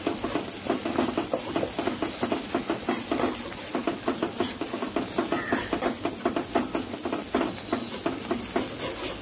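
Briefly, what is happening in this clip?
Ginger-garlic paste frying in oil in a kadai, sizzling, while a steel ladle stirs and scrapes it against the pan in many quick, irregular clicks and scrapes.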